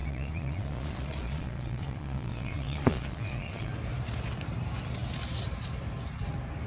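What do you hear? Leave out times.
Phone handling noise over a low steady rumble.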